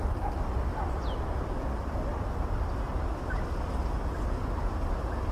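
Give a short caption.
Woodland ambience.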